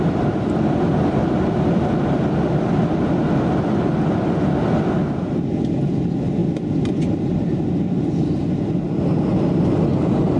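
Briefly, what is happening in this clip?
Steady cabin noise of a Boeing 737-8200 airliner in cruise flight, heard inside the cabin: a constant deep rush of engines and airflow.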